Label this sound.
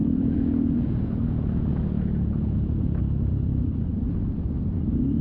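motorcycle engine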